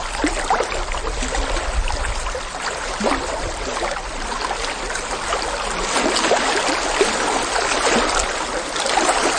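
Small waterfall splashing into a rocky pool: a steady rush of falling water with many small bubbly gurgles and splashes over it.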